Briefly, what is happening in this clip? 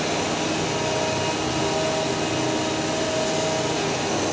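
CNC flatbed cutting machine running as it cuts a PP hollow sheet: a steady rushing, vacuum-like roar with faint tones that come and go as the cutting head moves.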